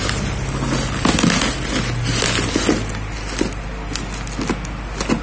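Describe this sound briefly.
Black plastic bubble wrap and packing tape crinkling and crackling in irregular bursts as a parcel is pulled open by hand.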